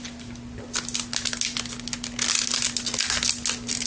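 Foil wrapper of a trading-card booster pack crinkling and tearing as it is pulled open by hand, starting about a second in and getting louder towards the end.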